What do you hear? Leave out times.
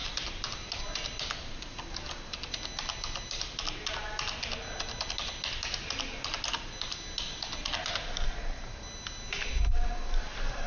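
Computer keyboard typing: a quick run of quiet keystrokes as an email address is entered, with pauses between bursts.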